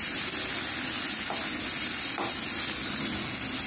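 Prawns sizzling in oil and onion-tomato masala in a nonstick frying pan as a spatula stirs them in, with a steady frying hiss. Two light clicks of the spatula against the pan come about one and a half and two and a half seconds in, the second louder. The sound cuts off suddenly at the very end.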